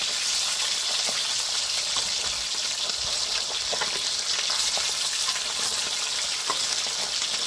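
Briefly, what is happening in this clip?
Salted silver barb deep-frying in oil in a steel wok: a steady sizzle, with a few light clicks and scrapes of a metal ladle turning the fish.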